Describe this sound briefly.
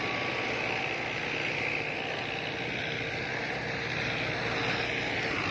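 New Holland 640 tractor's diesel engine running steadily under load, driving a thresher through its power take-off, with the thresher running alongside it.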